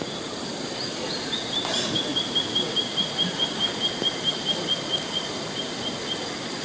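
A bird calling faintly in a quick series of short, high, evenly repeated notes, about four or five a second, starting about one and a half seconds in and stopping near the end.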